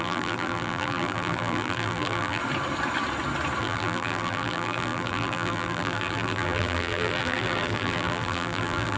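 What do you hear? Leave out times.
Breaded chicken fillets deep-frying in a stainless pot of hot oil: a steady sizzling crackle.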